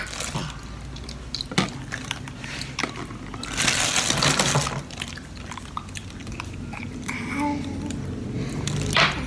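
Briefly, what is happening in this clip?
A toddler eating small clams from their shells by hand: chewing, with scattered light clicks of shell.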